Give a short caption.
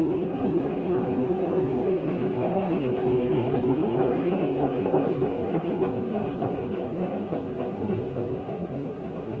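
Chicago, Aurora and Elgin electric interurban car running on the rails.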